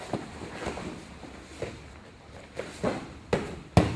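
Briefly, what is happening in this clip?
Two jiu-jitsu players in gis grappling on foam mats during a side-control escape: cloth rustling and a string of sharp slaps and thumps of hands, feet and bodies on the mat.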